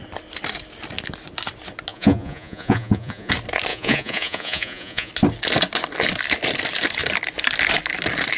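Plastic wrap crinkling and crackling as it is peeled by hand off an L.O.L. Surprise Under Wraps toy capsule. It starts as scattered crackles and becomes a dense, continuous crinkle from about halfway, with a few soft knocks from handling the capsule.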